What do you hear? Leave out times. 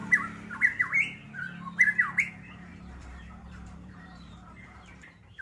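Caged pitohui (cucak emas Papua) calling loudly in rapid runs of short, harsh notes. It calls in two bouts with a lull between them.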